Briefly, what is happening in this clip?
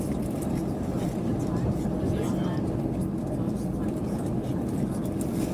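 Steady cabin noise of an Airbus A320 heard from inside the cabin as it taxis onto the runway and holds, engines idling: a constant low hum with a few steady tones and no spool-up.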